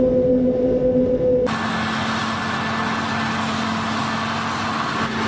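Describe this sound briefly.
Self-propelled forage harvester working under load: a steady engine note beneath a dense, even rush of chopped crop being blown out of the spout.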